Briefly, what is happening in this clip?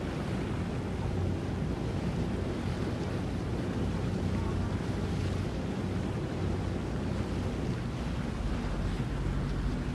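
Wind noise on the microphone over moving water.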